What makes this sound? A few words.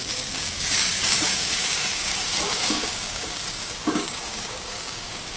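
smoker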